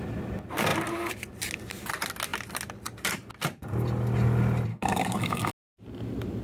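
Single-serve coffee brewer in use: a run of sharp clicks and clatter as it is handled and its buttons pressed, then a steady low hum as it brews, cut off suddenly near the end.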